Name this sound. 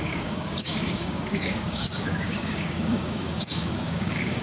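bird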